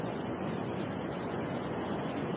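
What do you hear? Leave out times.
Steady rushing of flowing river water, an even noise that does not change.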